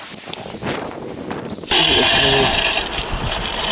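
Sand and pebbles shaken in a metal beach sand scoop, rattling and hissing. About halfway through, it gets suddenly louder, with short metal detector tones that step in pitch.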